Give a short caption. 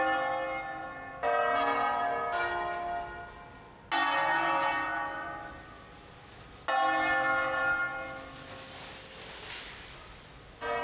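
The seven bells of Cremona Cathedral, tuned in A-flat, rung in concerto. The strikes come in irregular groups, and each rings on and fades before the next.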